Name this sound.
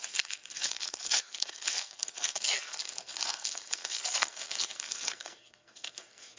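card pack wrapper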